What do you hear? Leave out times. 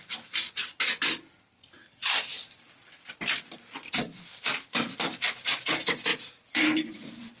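A mason's trowel scraping wet cement mortar in short, quick strokes while a ceramic squat toilet pan is bedded and levelled.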